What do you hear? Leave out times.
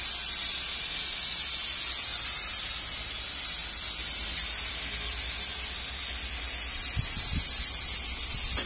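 Compressed-air paint spray gun hissing steadily as it sprays paint onto a wall.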